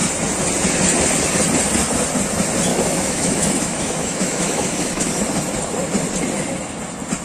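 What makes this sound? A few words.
passenger train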